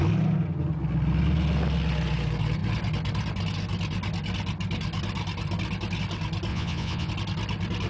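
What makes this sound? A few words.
boat engine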